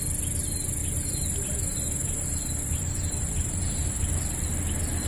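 Insects droning steadily at a high pitch in riverside greenery, with short chirps about twice a second over a low, steady rumble.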